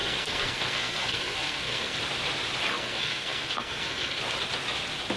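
Steady low hiss with a few faint clicks and one sharper click about three and a half seconds in, as a castle nut is spun off a steering knuckle's ball-joint stud by hand.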